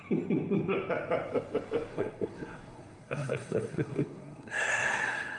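A man laughing in short repeated chuckles, in two bouts, the second beginning about three seconds in, then a breathy exhale near the end.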